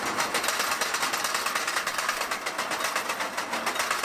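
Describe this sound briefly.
Fast, steady metallic clicking and rattling from the homemade pneumatic potato Gatling gun's mechanism as it is worked by hand.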